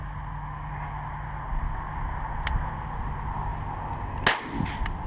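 Two shotgun shots about a second apart, fired at pigeons over steady wind noise on the microphone.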